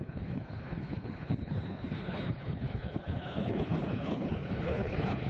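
MiG-31 interceptor's twin jet engines passing close as it lands, a rushing jet noise with a high whine that slides down in pitch as it goes by.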